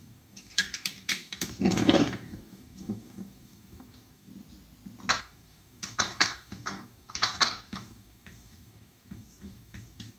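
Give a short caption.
Irregular plastic clicks, taps and handling noise from a 3D-printed magwell being fitted to an airsoft Glock frame and fixed with a small Allen key and screw. A few louder scraping bursts stand out.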